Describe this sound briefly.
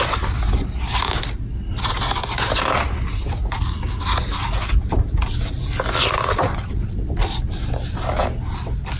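Pages of a large hardcover book being turned by hand one after another, each turn a brief papery swish and rustle, at an irregular pace with a few soft taps.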